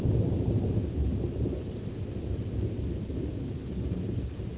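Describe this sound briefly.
Thunder during a summer thunderstorm with rain falling.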